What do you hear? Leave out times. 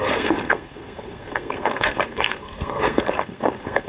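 Close-miked eating sounds: spicy jjolmyeon noodles slurped in and chewed with a full mouth, giving a steady stream of wet smacks and small mouth clicks.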